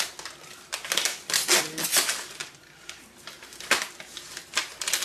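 Plastic candy packaging being handled and opened, crinkling in a run of quick, irregular crackles and clicks.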